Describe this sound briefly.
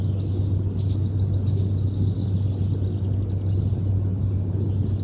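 Small songbirds singing: quick runs of short, high chirped notes, repeated again and again. Underneath runs a steady low hum.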